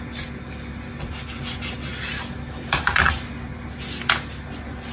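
Knife cutting through a hazelnut-topped cake on a wooden board: faint crunches, then a quick cluster of sharp clicks and knocks about three seconds in and a single click a second later.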